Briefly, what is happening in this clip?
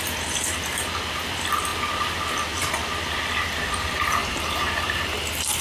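Thin stream of dashi stock being strained from a metal pot through a paper-towel-lined strainer: faint trickling and dripping.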